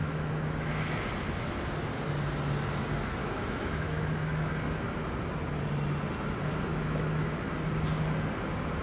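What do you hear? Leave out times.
Steady road traffic and city street noise, with a low hum that keeps breaking off and coming back.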